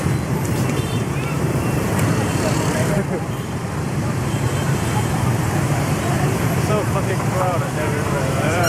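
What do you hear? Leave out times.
Dense city motorbike and scooter traffic: a steady, loud din of many small engines, with people's voices mixed in.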